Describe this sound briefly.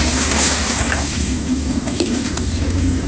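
Small sea waves lapping and trickling against shoreline rocks, a run of light splashes and drips, over a low steady rumble.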